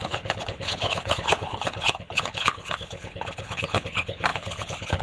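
A small engine idling steadily in the background, with scattered light clicks and rustles of a cardboard mic box being handled.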